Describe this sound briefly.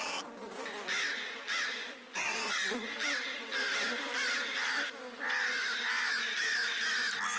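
Flies buzzing steadily.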